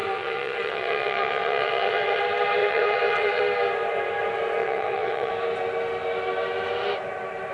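Locomotive air horn sounding one long, loud, multi-note chord, which shifts slightly about three and a half seconds in and thins near the end.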